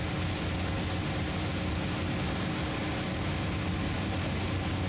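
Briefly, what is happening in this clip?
Cessna 172's piston engine and propeller droning steadily in cruise flight, heard inside the cabin with a steady rushing hiss of air over the airframe.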